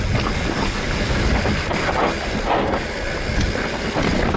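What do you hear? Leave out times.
Wind buffeting the microphone of a handlebar-mounted camera on a mountain bike descending a loose dirt trail, mixed with the bike rattling and knocking over bumps.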